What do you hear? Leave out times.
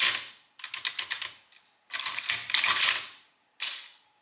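Astra Class 0 mechanical adding machine being cranked over and over by its hand lever, the exposed mechanism clattering and ratcheting through each stroke.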